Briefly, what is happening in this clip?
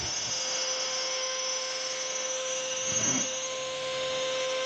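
RT1325V CNC router's spindle running at speed while its bit cuts grooves in a wooden panel: a steady machine whine over the hiss and rasp of the cutting.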